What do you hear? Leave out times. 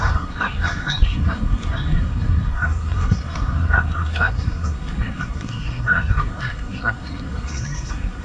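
A flock of geese honking, with many short calls overlapping in quick succession, over a low steady rumble.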